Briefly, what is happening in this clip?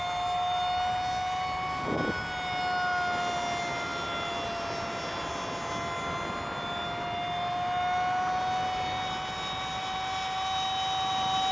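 Jet fighter's engine heard in flight: a steady whine that drifts slowly up and down in pitch.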